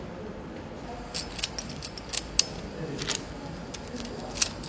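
Light metallic clinks and taps as small steel parts of a Nissan GT-R engine's cylinder head, the camshaft bearing caps and their bolts, are handled and set in place. The clinks come as a scattered series from about one and a half seconds in, the sharpest near the middle and near the end.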